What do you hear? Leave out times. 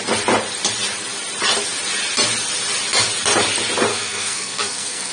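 Spoon scraping and stirring potatoes and cabbage with dry spices in a metal kadhai, over a steady frying sizzle.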